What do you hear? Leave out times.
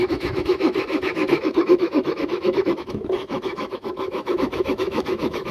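Hand pruning saw cutting through a split bamboo strip on a wooden bench, in fast back-and-forth strokes.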